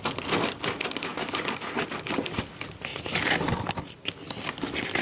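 Scissors cutting through the packing tape and plastic wrapping of a parcel, with the plastic crinkling and crackling in an irregular run of small clicks and rustles.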